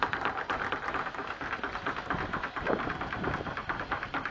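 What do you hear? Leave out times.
Anchor chain clattering link by link over the yacht's anchor windlass as the anchor is hauled up.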